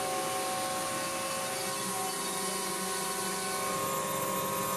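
X-Carve CNC router's spindle milling plywood, running steadily: an even whine of several held tones over a rushing noise.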